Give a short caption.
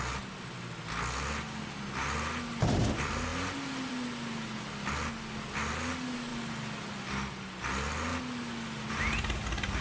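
A tractor engine running under load.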